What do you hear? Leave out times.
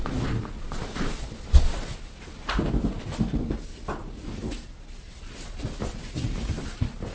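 Dry massage over clothing: hands rubbing and pressing on fabric, with rustling of the shorts and sheet. A few soft low thumps come as the leg and body shift on the massage table.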